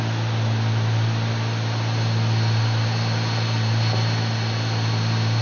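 Steady drone of a Cessna 310's twin piston engines and propellers heard inside the cockpit, a constant low hum with hiss over it and no change in pitch.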